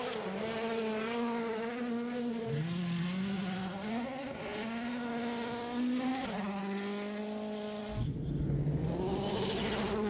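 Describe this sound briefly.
World Rally Car turbocharged four-cylinder engines at full throttle on gravel stages, rising in pitch through each gear and dropping at the shifts.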